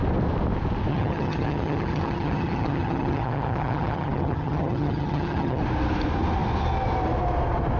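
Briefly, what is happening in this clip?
Kaabo Mantis electric scooter pulling away and accelerating.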